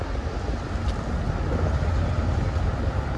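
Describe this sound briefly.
Street traffic: a road vehicle passing, a low rumble throughout.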